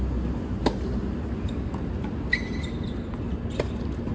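Two sharp knocks about three seconds apart, with a brief high squeak between them, over a steady low hum.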